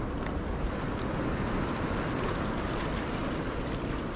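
Strong wind blowing across the microphone, a steady low rumble, with the sea's surf washing against the breakwater rocks underneath.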